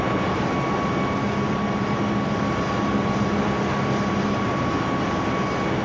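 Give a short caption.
Loud, steady machinery noise of a ship's engine room.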